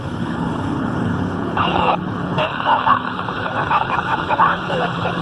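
Baofeng 888S handheld two-way radio hissing with static, a short burst about one and a half seconds in, then a steady rush of static with a garbled voice breaking up in it: a weak signal at the limit of its range.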